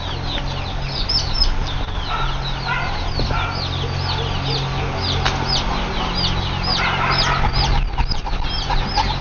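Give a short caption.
Chickens clucking, with rapid high peeping repeated through most of the stretch, over a steady low hum.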